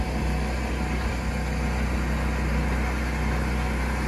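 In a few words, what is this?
mechanical hum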